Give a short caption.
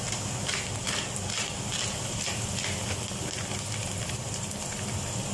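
Sliced hotdogs, onion and garlic sizzling quietly in oil in a pot.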